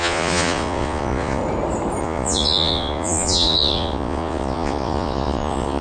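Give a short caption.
Woodland ambience.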